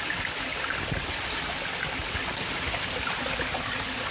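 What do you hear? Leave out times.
Steady sound of a small forest stream running over rocks.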